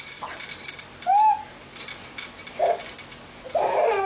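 Baby hiccuping: three short squeaky hiccups about a second to a second and a half apart, the first the loudest.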